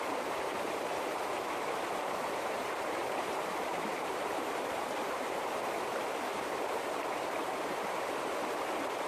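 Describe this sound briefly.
Shallow river flowing over gravel and stones: a steady, even rush of running water.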